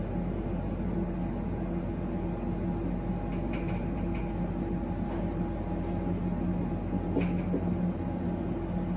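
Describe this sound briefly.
Marker pen writing on a whiteboard.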